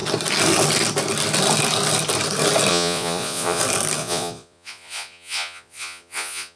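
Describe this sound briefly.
Hand-cranked drum carder turning, its wire-toothed drums combing cotton fibres with a continuous dry rustle.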